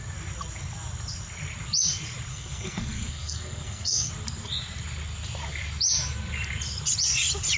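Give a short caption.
A bird calling.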